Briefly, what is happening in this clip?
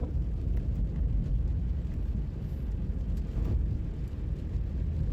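Steady low rumble of a car driving on a wet, slushy road, heard from inside the cabin: tyre and road noise with the engine running underneath.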